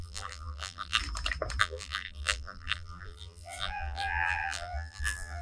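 A rooster crowing once, a call of about two seconds that starts near the middle and tails off downward, over the steady small wet clicks of young macaques chewing jackfruit.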